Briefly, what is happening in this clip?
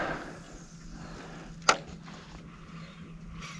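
A spinning rod and reel being cast and retrieved.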